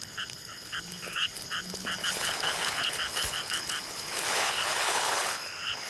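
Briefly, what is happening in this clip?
Night chorus of frogs: short pulsed croaks repeated over and over, sometimes in quick rattling runs, over a steady high-pitched insect drone.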